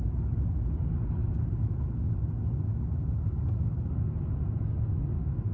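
Steady low rumble of cabin noise inside an Airbus A350-1000 on final approach: its Rolls-Royce Trent XWB-97 engines and the airflow over the fuselage, heard from a window seat over the wing.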